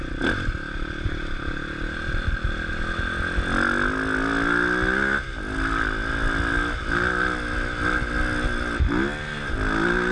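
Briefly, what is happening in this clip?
Enduro dirt bike engine being ridden hard, revving up and dropping back again and again as the throttle opens and closes and gears change, with knocks and clatter from the bike hitting bumps in the dirt track.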